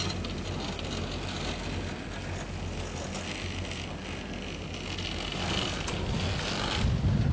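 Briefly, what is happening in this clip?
Wind buffeting the camera microphone on a chairlift ride, over a steady low hum.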